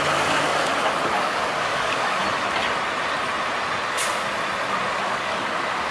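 Peterbilt 320 hook-lift truck's diesel engine running as the truck pulls away, easing off slightly. There is a brief sharp hiss from its air brakes about four seconds in.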